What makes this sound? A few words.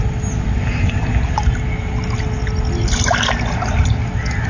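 birds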